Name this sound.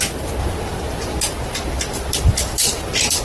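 tent pole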